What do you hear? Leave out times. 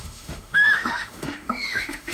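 A flock of young ducks giving short, high calls over and over, many in quick succession.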